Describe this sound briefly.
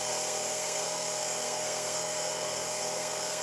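Compressor nebulizer for aerosol therapy running steadily: a constant motor hum with a steady tone over a hiss, as it keeps pushing out medicated air.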